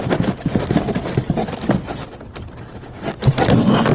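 Screwdriver turning a self-tapping screw into a soft-top frame bracket, making small clicks and scrapes. Louder knocks and rustling come near the end as parts are handled over cardboard boxes.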